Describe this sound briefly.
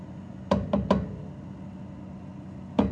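Measuring cup and spatula knocked against the rim of a frying pan to shake off sour cream.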